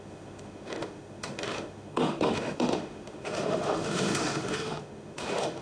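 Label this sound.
spoon stirring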